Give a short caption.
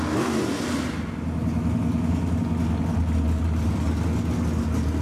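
Camaro drag car's engine idling with a low, steady note as the car creeps up to the starting line.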